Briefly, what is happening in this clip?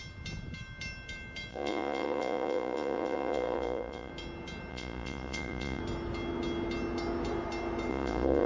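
A level-crossing warning bell rings steadily while an approaching Canadian Pacific diesel freight locomotive sounds its multi-tone air horn in several long blasts.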